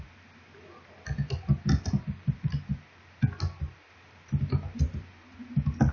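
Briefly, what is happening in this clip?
Typing on a computer keyboard: quick runs of keystroke clicks broken by short pauses.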